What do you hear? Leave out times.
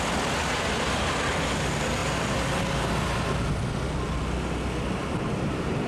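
Heavy diesel trucks, loaded Hino 500s among them, running past at close range in slow traffic, their engines and tyres making a steady road noise. The low engine rumble is strongest in the later part.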